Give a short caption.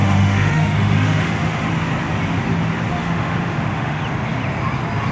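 Low steady engine hum, as of a motor vehicle running nearby, over outdoor background noise.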